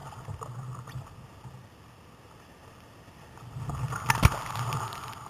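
Breaking surf washing around and over a sit-on-top kayak: a rush of water that eases off, then swells again about three and a half seconds in as whitewater breaks over the deck. A couple of sharp knocks come as it hits, and a few more come near the end.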